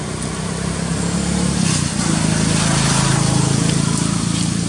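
Engine of a passing motor vehicle, growing louder to a peak about three seconds in and then fading away.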